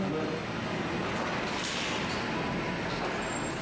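Steady noise of road traffic, like a heavy vehicle passing, with low murmured voices in the room.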